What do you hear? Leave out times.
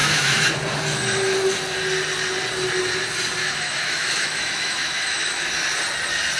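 LEGO Mindstorms NXT servo motors and their plastic gear trains whirring as the robot drives.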